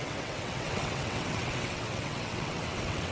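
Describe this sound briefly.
Heavy hurricane rain and gusting wind, a steady hiss that swells and eases with the gusts, with wind rumbling on the microphone.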